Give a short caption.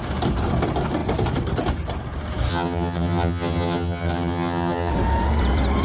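Garbage truck engine running with a heavy low rumble and many clanks and knocks.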